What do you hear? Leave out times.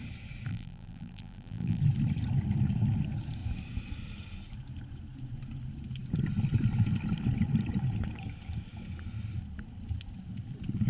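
Scuba regulator breathing heard underwater.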